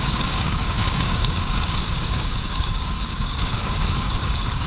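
Piaggio Medley 125 scooter's single-cylinder engine running hard at high speed, its pitch holding nearly steady with a thin high whine over it, under heavy wind rumble on the microphone.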